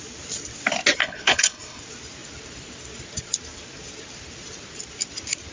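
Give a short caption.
Rapid, scratchy taps and strokes of a small tool worked over a paper tag.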